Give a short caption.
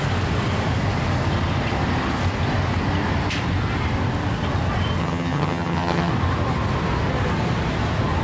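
Steady road-traffic noise of a busy street: a constant low rumble with no single event standing out.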